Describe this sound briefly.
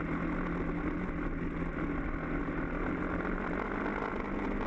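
Trail motorcycle engine running on a rough dirt track, heard on board.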